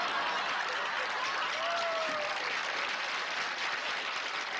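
Studio audience applauding steadily right after a sitcom punchline.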